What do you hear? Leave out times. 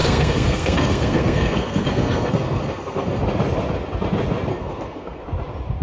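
JR Shikoku 8000 series electric limited-express train passing at speed.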